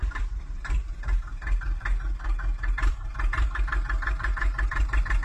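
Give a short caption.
Tractor engine idling with a steady, fast chugging pulse that swells and eases a little over time.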